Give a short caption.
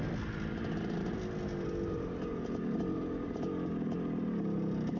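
1981 Suzuki RM465's 465 cc single-cylinder two-stroke engine running under way.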